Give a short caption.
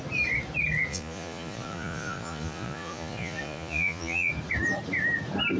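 Small birds chirping.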